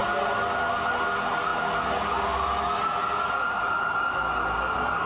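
Several emergency-vehicle sirens wailing at once, their rising and falling tones overlapping; one climbs to a held high note about two and a half seconds in.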